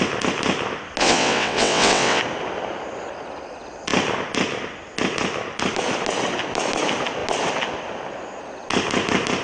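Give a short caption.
Voodoo Devils 500-gram multi-shot firework cake firing its brocade bouquet shots.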